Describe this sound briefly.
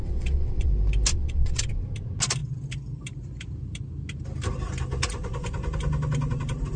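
Toyota Vios being started.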